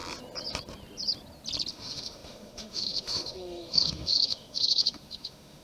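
Tree swallows chirping: short, high twittering calls in quick clusters of several notes, repeating every half second or so. The loudest clusters come around the middle.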